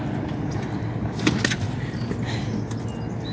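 A few sharp clicks and knocks as a 6 hp outboard motor's controls are worked, over a steady low rumble and hiss. Right at the end comes a strong click as the outboard catches and starts running.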